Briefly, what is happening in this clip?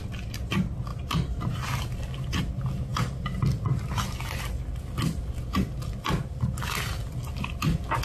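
A large mass of mixed slime with foam beads being kneaded and squished by hand in a glass dish, giving irregular sharp clicks and pops.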